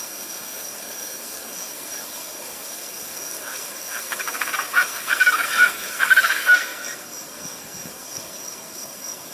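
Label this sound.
chachalaca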